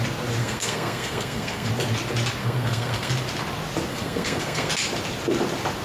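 A few scattered light clicks and taps, the sharpest about half a second in and past four and a half seconds in, over a low hum that comes and goes.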